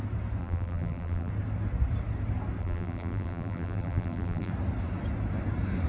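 Steady low vehicle rumble with a constant deep hum underneath, holding level throughout.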